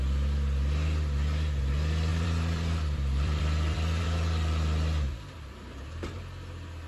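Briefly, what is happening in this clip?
Jeep Wrangler YJ's engine revving up and held under load as it crawls over a rock ledge.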